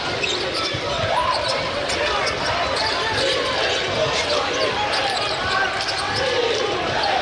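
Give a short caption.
A basketball being dribbled on a hardwood court, the bounces heard over the steady murmur of an arena crowd and players' voices.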